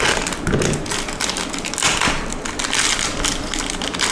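Thin clear plastic bags crinkling and rustling as small Beyblade parts are unwrapped by hand, with a sharp click about one and a half seconds in.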